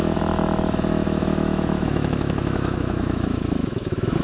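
KTM XC-F 250 dirt bike's single-cylinder four-stroke engine running. About two seconds in, its steady note breaks into an uneven, stuttering beat. This is the burping, nasty low-rev running of an idle and fuel-delivery fault.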